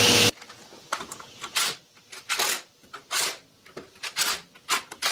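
A cordless Milwaukee Fuel power tool in quiet short bursts, about eight of them, running the nuts down onto the studs that hold a Dana 60 front axle's spindle to its steering knuckle, before they are torqued.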